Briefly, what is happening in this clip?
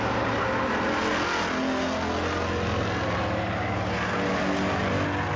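Hobby stock race cars' engines running hard around a paved oval, several at once, pitch rising and falling as the cars accelerate, lift and pass.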